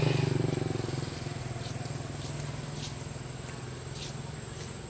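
A motor vehicle's engine running steadily as it passes, loudest in the first second and then slowly fading away.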